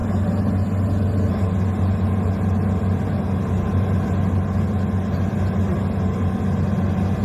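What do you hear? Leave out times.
Hitachi Zaxis 210F amphibious excavator's diesel engine running steadily under load, a constant low drone, as the pontoon tracks and boom work to haul the machine up out of the mud.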